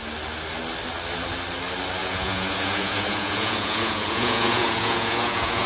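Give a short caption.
Multirotor agricultural spray drone's propellers spinning up and lifting it off the ground.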